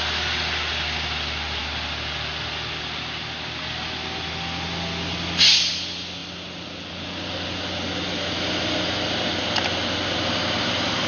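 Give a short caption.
Loaded Ashok Leyland truck's diesel engine running.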